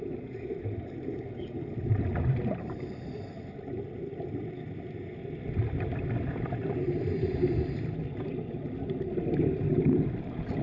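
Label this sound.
diver bubbles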